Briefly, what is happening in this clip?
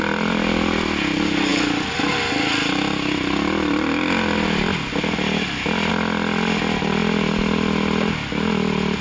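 Off-road dirt bike engine heard from the rider's helmet, running under load and revving up and down with the throttle.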